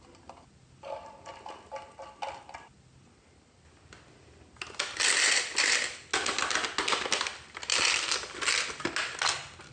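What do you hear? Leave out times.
Hands handling and opening plastic toy and cosmetic packaging: crinkling and rustling in irregular bursts.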